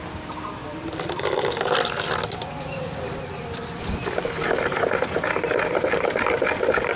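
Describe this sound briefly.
Wire balloon whisk beating cake batter in a plastic bowl.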